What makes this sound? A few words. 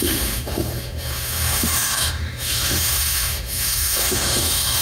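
sharpening stone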